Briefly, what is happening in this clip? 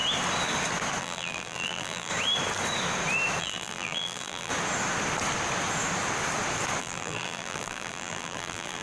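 Tropical forest ambience: a steady high insect drone.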